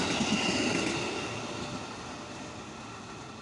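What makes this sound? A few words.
commuter train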